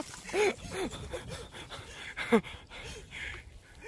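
A man's short gasping exclamations, about half a second in and again near the middle, over irregular scuffing footsteps on a gritty concrete road.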